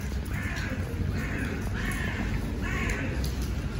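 A bird cawing: about five short, harsh calls in a row, roughly two-thirds of a second apart, over a steady low rumble.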